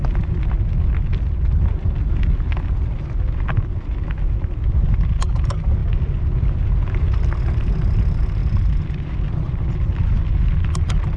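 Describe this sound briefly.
Wind buffeting the microphone of a bike-mounted camera, a steady low rumble, with scattered clicks and crackles from an e-mountain bike's tyres rolling over a gravel track.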